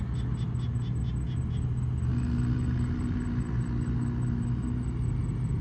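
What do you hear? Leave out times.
Komatsu bulldozer's diesel engine running steadily with a low rumble.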